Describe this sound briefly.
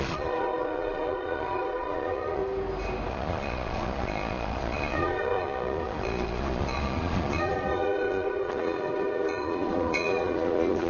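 Diesel locomotives passing close by, sounding their air horns in a series of blasts, with engine and wheel rumble from the passing train in between.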